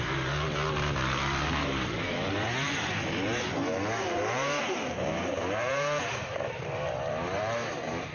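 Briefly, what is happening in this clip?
Trail motorcycle engines running and revving while a dirt bike is pushed through mud, with voices over them.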